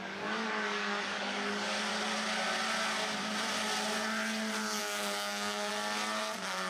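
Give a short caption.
Race car engines revving high as cars climb past at full throttle, the note rising and breaking with quick gear changes.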